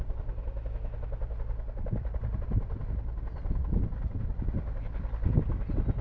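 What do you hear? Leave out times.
Firefighting helicopter hovering low, its rotor blades beating in a rapid, steady train of pulses, as it holds over the water to fill its slung bucket.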